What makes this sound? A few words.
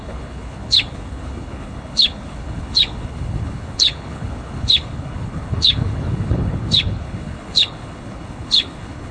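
bird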